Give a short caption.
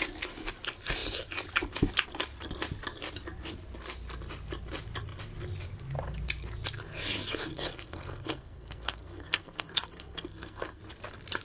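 Close-miked eating: a person chewing and crunching on fried fish and rice, with many small, sharp, wet mouth clicks.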